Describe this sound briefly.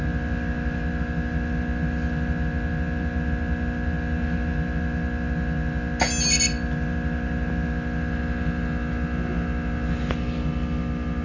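Steady machine hum made of several fixed tones over a low rumble, from the reflow oven running while the board's solder reflows. A short sharp click comes late on.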